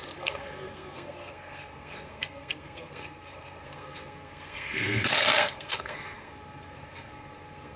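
Makeup items being handled and knocked together: a few light clicks, a brief clattering rattle about five seconds in, then a single click.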